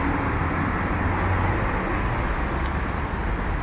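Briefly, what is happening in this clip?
Steady city street traffic noise: a continuous hum of passing road vehicles with a low rumble underneath.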